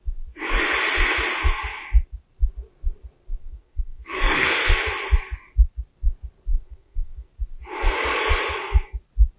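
A woman's slow, audible yoga breathing close to the microphone while she holds a deep squat pose: three long breaths, each about a second and a half, a few seconds apart.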